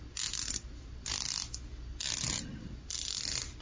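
Titan 11330 quarter-inch drive 90-tooth nano ratchet worked back and forth by hand: four short bursts of fine, rapid pawl clicking, about one a second.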